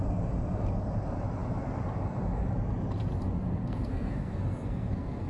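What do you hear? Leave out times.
Steady road noise and engine rumble inside a moving car.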